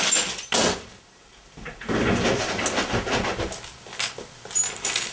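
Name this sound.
clock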